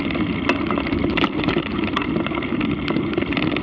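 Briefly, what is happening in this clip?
Mountain bike being ridden along a dirt singletrack trail.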